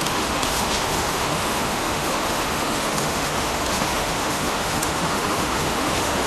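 Steady rain falling: an even hiss with scattered drops ticking on a surface.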